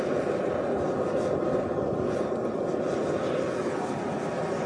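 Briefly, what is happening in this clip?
Gas burner of a small melting furnace running at full flame with a steady roar, heating a crucible of molten copper.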